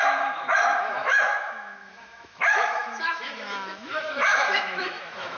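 Dog barking, with three barks about half a second apart at the start, then single barks about two and a half and four and a half seconds in, each ringing on in a large hall.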